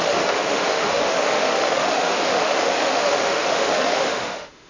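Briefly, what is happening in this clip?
A few footsteps on loose rock and scree.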